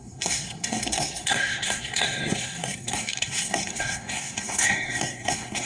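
A metal spoon stirring whole spices (chana dal, black pepper, coriander seeds and dried red chillies) roasting in a stainless steel pan: quick scrapes and clinks of metal on steel with the seeds rattling and the pan ringing. It starts about half a second in.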